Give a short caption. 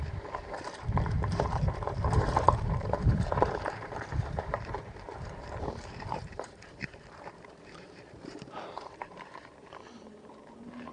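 Fat-tyre e-bike with 4-inch tyres rolling over thick gravel, with wind rumbling on the handlebar microphone.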